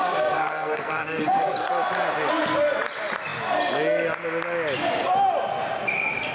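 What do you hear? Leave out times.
A basketball being dribbled on a hardwood gym floor during live play, with repeated sharp bounces, many short sneaker squeaks and voices in the gym.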